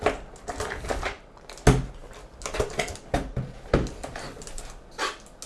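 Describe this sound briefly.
A cardboard keyboard box being slit open and its flaps opened by hand: irregular scrapes, taps and knocks of cardboard.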